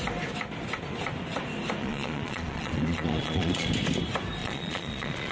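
Hand scrubbing or scraping at a motorcycle engine's cylinder fins: regular clicking strokes about three a second, over a steady low rumble.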